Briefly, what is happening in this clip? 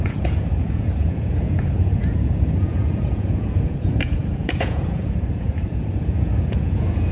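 Inline skate wheels rolling over stone paving tiles in a steady low rumble, with sharp clicks here and there as the skates tap and set down on the pavement.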